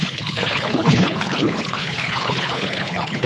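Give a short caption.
Wind and water lapping against a small boat's hull, a steady rushing noise that shifts in level a few times.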